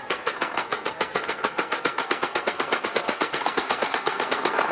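3D-printed four-stroke compressed-air engine driving a small RC car, running on a 2 L bottle charged to 90 PSI. It makes a rapid, even train of sharp pops, one per stroke, that speeds up from about seven to about ten a second.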